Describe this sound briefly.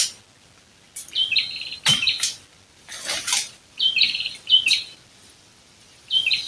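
Young Horsfield's babbler (pelanduk semak) chirping.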